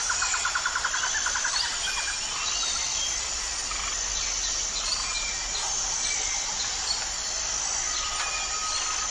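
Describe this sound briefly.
Outdoor ambience of birds calling and insects shrilling steadily.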